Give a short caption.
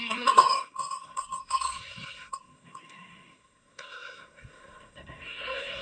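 A herd of long-haired goats bleating, about five quavering calls one after another.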